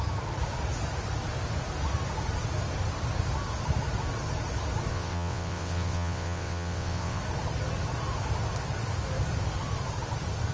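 Steady outdoor background noise with a low wind rumble on the microphone, and faint short rising-and-falling calls recurring about once a second.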